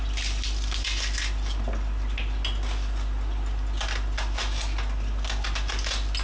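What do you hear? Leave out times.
Knife slicing an onion into rings on a plastic chopping board: irregular runs of quick, sharp taps as the blade cuts through and strikes the board.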